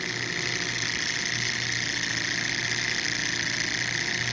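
Small two-cylinder Stirling engine running steadily at speed, a constant mechanical whir from its flywheel, pistons and belt-driven LED generator. The base is held down by hand, which the owner says lets it run slightly faster because less energy goes into vibrating.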